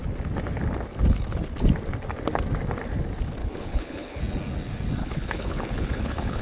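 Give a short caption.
Wind rumbling over the microphone of a camera on a mountain bike riding a dirt trail, with frequent knocks and rattles from the bike over rough ground.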